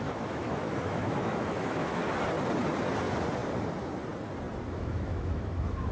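Small sea waves washing up a sandy shore, the surf swelling to a peak about two and a half seconds in and then easing off. A low wind rumble comes in near the end.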